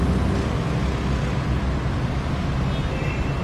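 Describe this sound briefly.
Steady road traffic noise: engine rumble and passing vehicles.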